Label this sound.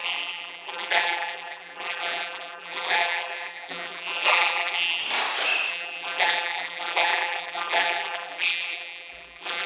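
squash ball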